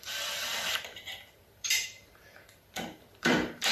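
18-volt cordless driver unscrewing a screw from a wooden block. It runs steadily with a fine rapid ticking for about the first second, then in short spurts, the loudest near the end.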